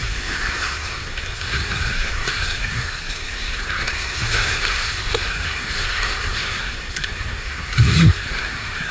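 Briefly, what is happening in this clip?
Rushing whitewater and paddle splashes from a river kayak running a rapid.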